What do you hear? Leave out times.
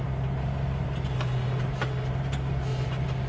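Komatsu PC16 mini excavator's diesel engine running steadily under digging load, with a few short knocks.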